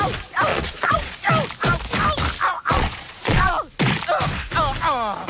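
A man crying out and groaning in pain in a rapid string of short yelps, about three a second, as his body thuds against rocks while tumbling down a cliff, ending in a longer falling cry.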